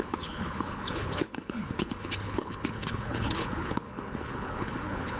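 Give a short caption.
Tennis balls struck with rackets and bouncing on a hard court.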